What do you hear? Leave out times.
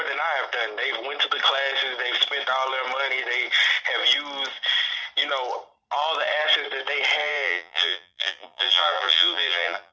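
Speech only: a man talking steadily.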